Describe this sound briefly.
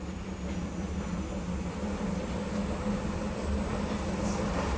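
Berlin U-Bahn F-type train with camshaft (Schaltwerk) control running on the U8, heard from the driver's cab: a steady rumble of motors and wheels with scattered clicks from the rails.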